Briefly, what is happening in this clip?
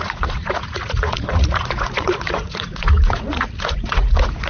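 Water lapping and splashing against the hull of a small fishing boat: a quick, irregular run of small splashes and drips, with a few low bumps.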